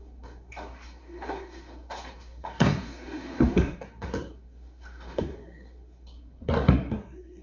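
A stainless steel cooking pot and its glass lid clanking as the pot is set down on a counter and the lid is lifted off. There are several separate knocks with a short metallic ring, the loudest near the end.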